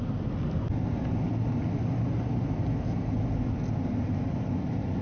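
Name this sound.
vehicle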